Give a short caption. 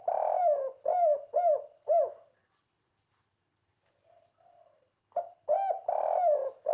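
Spotted dove of the 'kuk 3' call type cooing.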